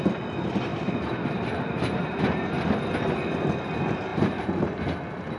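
A train passing slowly: a rumbling roll of wheels on rail with irregular sharp clicks as the wheels cross rail joints. It swells up, holds, and fades away near the end.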